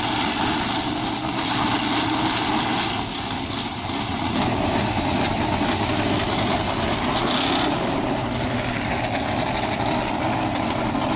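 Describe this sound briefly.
410 sprint car V8 engines, methanol-burning, running steadily.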